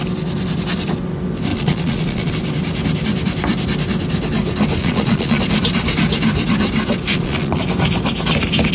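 An oil pastel rubbed hard back and forth across paper: faint, rapid scratchy strokes that grow a little louder near the end.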